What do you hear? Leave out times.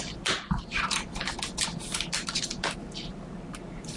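Trading cards being handled on a table.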